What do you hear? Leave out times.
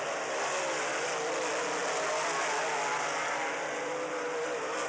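Dirt-track modified race cars running at speed on the track. Their engines make a loud, steady sound, with several pitches overlapping and wavering up and down as they work through the turns.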